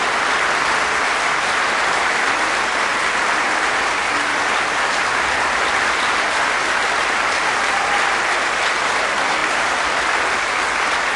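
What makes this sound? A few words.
applause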